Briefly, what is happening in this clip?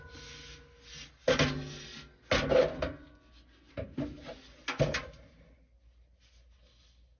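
Sheet-metal furnace blower housing being worked out of its cabinet: a series of clunks and scrapes of metal on metal, some with a brief ring.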